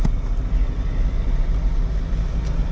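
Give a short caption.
Low, steady rumble of a Ford Ranger diesel pickup's engine and tyres, heard from inside the cabin as the truck picks up speed at low road speed.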